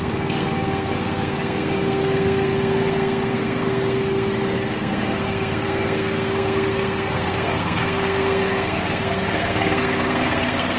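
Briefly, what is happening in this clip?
Small petrol engine of a cow milking machine, about 7 HP, running steadily and driving the vacuum pump.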